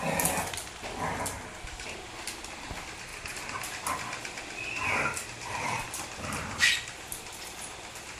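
A dog vocalizing softly in short bursts, several times.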